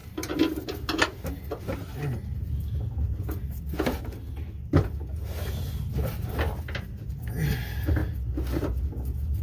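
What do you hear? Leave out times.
Hand tools clicking and knocking at uneven intervals as a socket on an extension and a ratchet are worked onto a bolt of a transmission support beam under a van. A steady low hum runs underneath.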